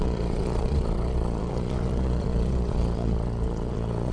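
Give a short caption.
Motorcycle engine running at low speed, its pitch rising and falling with the throttle.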